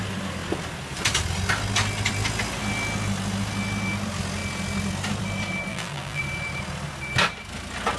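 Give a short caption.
Diesel engine of a backhoe loader running under work.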